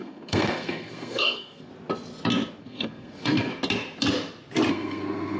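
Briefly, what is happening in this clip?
Clattering knocks as flour is tipped into a steel mixer bowl.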